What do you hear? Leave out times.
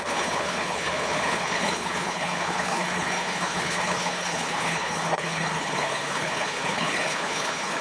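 Pushback tug's engine running under load with a steady low hum, over the constant rush and high whine of the Airbus A340-300's turbines.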